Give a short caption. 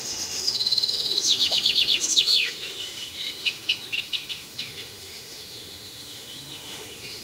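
Small songbird singing in quick trilled phrases.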